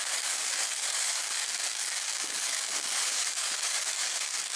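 Christmas tree burning in full flame, a steady hiss and crackle of the fire.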